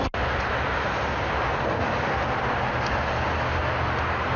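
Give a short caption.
Steady rumble of idling heavy engines and freeway traffic noise.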